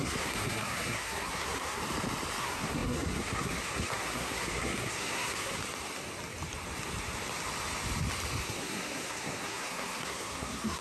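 Wind gusting on the microphone with low rumbles, over the steady wash of small waves breaking on a sandy beach.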